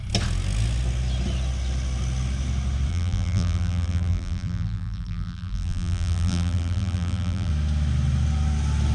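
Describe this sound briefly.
Loaded Isuzu six-wheel dump truck's diesel engine running as the truck approaches on a dirt track.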